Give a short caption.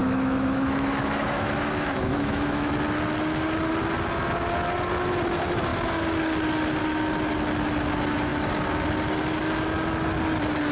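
Racing sidecar engine heard onboard at race pace over a constant rush of wind and road noise.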